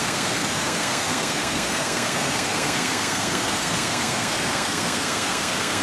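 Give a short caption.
Waterfall and cascading stream.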